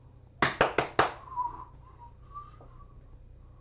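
Four quick, sharp taps close to the microphone, then a short wavering whistle in two brief stretches.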